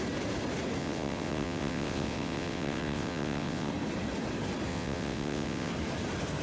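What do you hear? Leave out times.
Freight train cars rolling steadily past at close range: the continuous, loud rumble and clatter of steel wheels on the rails.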